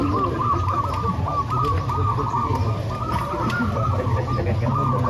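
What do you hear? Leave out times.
Many caged zebra doves (perkutut) cooing at once, a dense chorus of short repeated coos all near the same pitch, with a steady low hum underneath.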